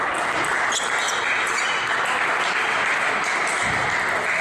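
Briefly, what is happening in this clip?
Table tennis ball clicking off bats and table in a rally, a few sharp ticks over a loud, steady din from a sports hall with other tables in play.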